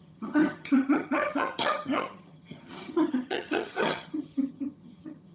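A woman laughing in a long run of short, breathy bursts, several a second, with one sharper outburst about four seconds in.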